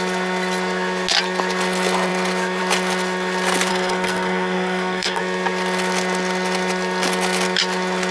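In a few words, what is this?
food handling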